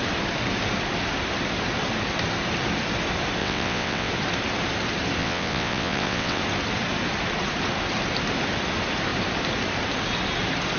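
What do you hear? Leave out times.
Steady rain falling and pattering on a surface, as an even wash of noise.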